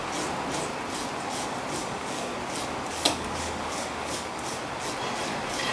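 Hand ratchet tightening the upper brake caliper slide-pin bolt, clicking in a steady rhythm of about three short runs a second as the handle is swung back and forth, with one sharper click about halfway.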